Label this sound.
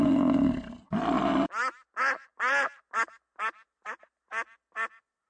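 buffalo, duck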